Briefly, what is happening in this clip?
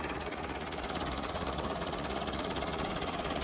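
IMT 577 DV tractor's diesel engine running steadily, the tractor working a three-shank subsoiler.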